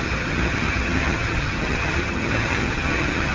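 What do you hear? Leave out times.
Jet ski running across choppy sea: a steady engine drone mixed with water rushing against the hull and wind buffeting the microphone.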